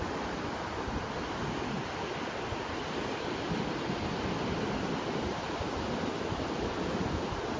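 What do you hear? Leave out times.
Ocean surf breaking on a beach, a steady even wash of waves, with some wind.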